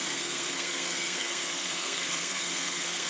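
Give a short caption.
Cordless drill running steadily under load, boring a hole through a BMW E36's trunk lid.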